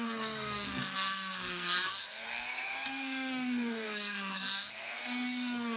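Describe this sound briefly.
Dremel rotary tool on its lowest speed setting, its sanding drum grinding away a model horse's plastic mane. The motor's whine keeps sagging and recovering in pitch over a constant gritty hiss.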